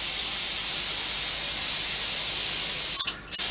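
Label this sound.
spray gun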